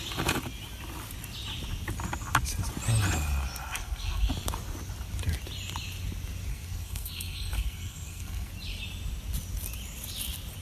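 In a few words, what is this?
bird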